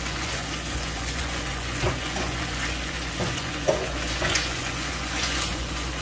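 Bok choy and sliced sausage sizzling in a frying pan, stirred with metal tongs that click against the pan a few times.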